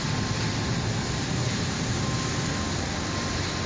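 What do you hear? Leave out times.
Steady industrial machinery noise of a pasta production line: a dense rushing of fans and motors with a faint high whine.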